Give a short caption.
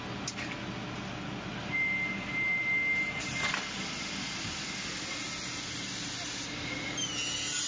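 SOSN SK1328A four-side edge cutting saw running with a steady hum as it feeds a door panel.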